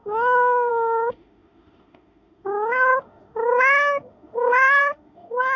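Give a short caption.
Domestic cat meowing.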